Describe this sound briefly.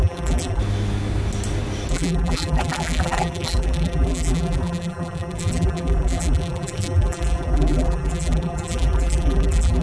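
Typing on a computer keyboard, key clicks in short irregular bursts with pauses between, over a low steady hum.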